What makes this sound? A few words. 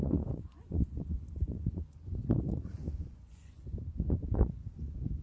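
horse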